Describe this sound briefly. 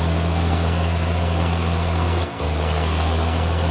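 De Havilland Devon's six-cylinder Gipsy Queen piston engine running steadily at low power with a deep, even drone. Only one of the twin engines is turning; the other is still stopped.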